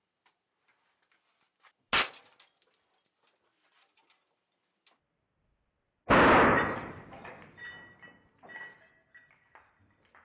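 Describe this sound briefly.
A .177 PCP air rifle shooting a hanging metal wristwatch.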